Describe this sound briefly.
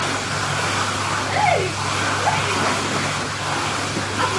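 Steady rushing and splashing of agitated pool water.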